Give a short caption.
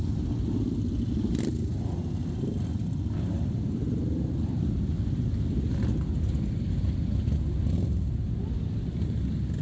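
A dense column of motorcycles (sport bikes, cruisers and scooters) riding slowly past in a mass ride-out. Many engines make a steady low rumble, with individual bikes revving up and down as they pass.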